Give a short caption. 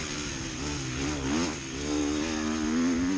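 Motocross dirt bike engine under hard racing throttle, its pitch climbing and falling over and over as the rider revs through the gears and shuts off the throttle, heard from the rider's helmet camera.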